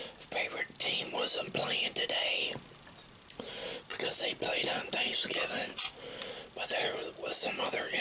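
A man whispering close to the microphone, with a single sharp click of cutlery against the plate about three seconds in.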